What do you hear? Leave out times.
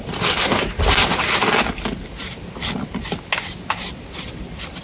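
A curry comb raking through a dog's thick shedding coat in short scratchy strokes at an uneven pace, sounding like fur being ripped out.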